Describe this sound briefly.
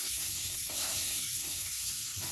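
Food sizzling and frying on a cast-iron griddle plate on a barbecue grill, a steady high hiss.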